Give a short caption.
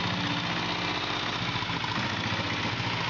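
Royal Enfield Bullet with a single-cylinder diesel engine, idling steadily with a rapid, even beat.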